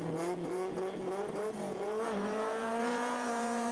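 Rally car engine revving up and down in quick blips at the start line, then rising about two seconds in and held at high revs as the car launches away.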